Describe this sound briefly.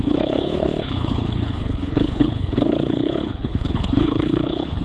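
2018 Yamaha YZ450F's single-cylinder four-stroke engine being ridden off-road.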